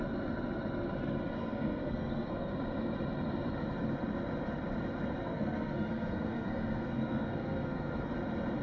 Binckhorst, Laak, The Netherlands - hot air vent
hot air vent recorded with sennheiser ME-66